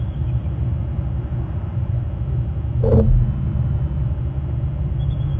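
Steady low rumble of outdoor microphone noise, with a single knock about two and a half seconds in. A faint, thin high call sounds briefly near the start and again near the end.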